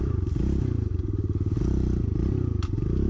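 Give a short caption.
Kawasaki KLX110 pit bike's small single-cylinder engine running while being ridden, its pitch rising and falling repeatedly as the throttle is eased on and off. Brush and the bike's rattling over rough ground add scraping and clattering.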